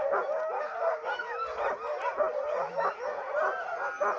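A chorus of many harnessed sled huskies barking, howling and yipping all at once, overlapping without a pause: the excited clamour of sled dogs eager to run before the sled sets off.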